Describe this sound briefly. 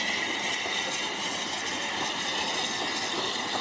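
Narrow-gauge steam train passing close by: the Hunslet saddle-tank locomotive Linda and its wooden carriages, with wheels running on the rails.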